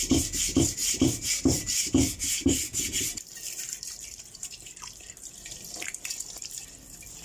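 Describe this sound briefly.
An aluminium alloy wheel hand-sanded with 600-grit sandpaper.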